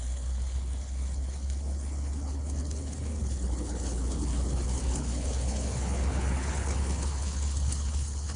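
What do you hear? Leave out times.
Chicken breasts and asparagus sizzling steadily on the hot grates of a Big Green Egg kamado grill.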